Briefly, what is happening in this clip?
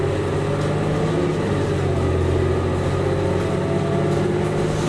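Cummins ISL-G natural-gas engine of an Orion VII NG CNG transit bus, heard from inside the cabin, pulling away.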